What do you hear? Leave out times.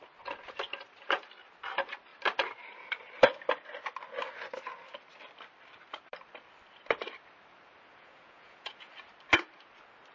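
Small wooden feeder box knocking and scraping on stone paving slabs as a badger noses and shoves it about, in irregular clusters of sharp knocks with quieter gaps between.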